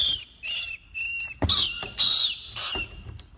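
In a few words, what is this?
bird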